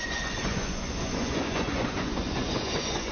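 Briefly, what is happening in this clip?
Freight train of boxcars and tank cars rolling past on a curve, wheel flanges squealing in thin high tones over the steady rumble and clack of the wheels.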